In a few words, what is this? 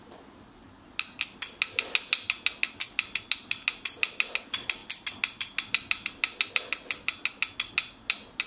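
screwdriver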